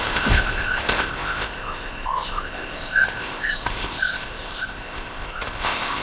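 Footsteps and rustling through jungle undergrowth: leaves and twigs brushing and crackling in scattered bursts. A bird gives a run of short chirps in the middle, over a steady high-pitched drone in the background.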